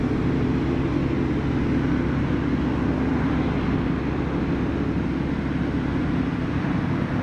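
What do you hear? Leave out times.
Cessna 172S Skyhawk SP's four-cylinder Lycoming engine and propeller at full power on the takeoff roll, its pitch falling steadily as the plane goes past and lifts off.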